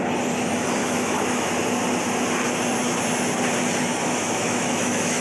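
Steady drone of running ship's machinery, with a constant low hum underneath.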